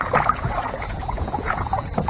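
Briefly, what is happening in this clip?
A hooked fish splashing and thrashing at the surface beside a boat.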